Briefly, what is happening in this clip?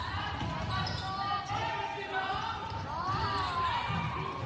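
Basketball dribbled on a wooden sports-hall floor.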